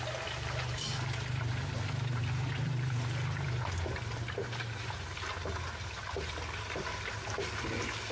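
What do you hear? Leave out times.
Reduced coconut milk frying in its own separated oil in an aluminium wok, bubbling and crackling with many small pops as the coconut curds turn into latik.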